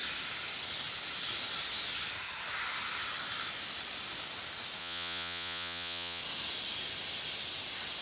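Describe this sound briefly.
Dry ice blasting gun firing a jet of compressed air and dry ice pellets at engine castings: a loud, steady hiss whose tone shifts a little at times.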